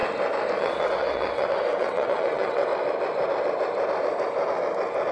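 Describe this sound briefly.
An LGB large-scale model steam locomotive with its coaches running along the track, giving a steady, even hum from its drive and rolling wheels.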